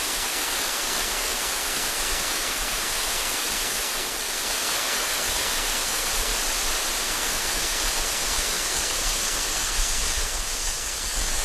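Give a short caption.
Steady rushing of a cascading waterfall, heard up close.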